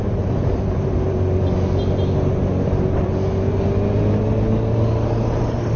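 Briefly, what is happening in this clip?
Honda inline-four motorcycle engine heard from the rider's seat, running steadily at low town-riding speed, its pitch rising and falling gently with small throttle changes.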